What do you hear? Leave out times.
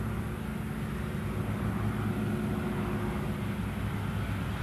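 North American T-6G Texan's Pratt & Whitney R-1340 nine-cylinder radial engine and propeller running loud and steady at takeoff power.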